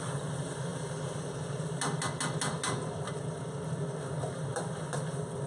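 Metal spatula clanking against a wok while stir-frying: a quick run of five clanks about two seconds in, then two more a couple of seconds later, over a steady low hum.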